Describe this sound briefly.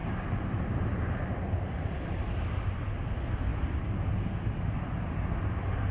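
Air India Boeing 777's twin GE90 turbofans spooling up to takeoff thrust.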